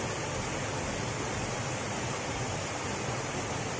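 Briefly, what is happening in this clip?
Water of a small forest stream rushing over a series of low rock ledges and boulders: a steady, even rush of white water.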